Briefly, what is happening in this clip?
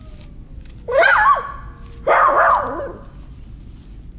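A dog barking and yelping.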